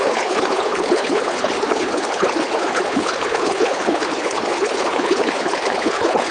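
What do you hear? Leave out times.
Shallow river running over rocks close by: a steady rush of flowing water.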